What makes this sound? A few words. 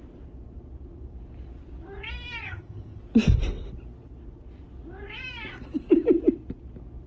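cat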